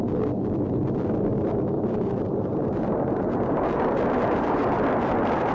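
Northrop F-5E jet fighters flying past in formation, the steady noise of their twin turbojet engines. The sound grows brighter and hissier in the second half.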